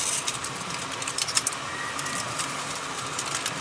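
Irregular small clicks and taps from hands handling a foam-board RC wing while a servo is pressed into its glued slot.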